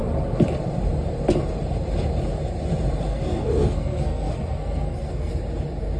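A low, steady rumbling drone, with a few faint knocks in the first two seconds.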